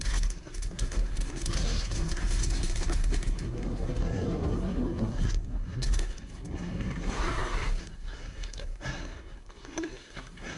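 Mountain bike riding fast down a dirt trail and onto a gravel track: tyres running over the ground with frequent rattles and knocks from the bike, and a heavy rumble of wind on the microphone. It gets somewhat quieter from about six and a half seconds in.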